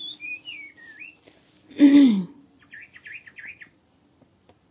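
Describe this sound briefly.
A small bird chirping and warbling in wavering high notes.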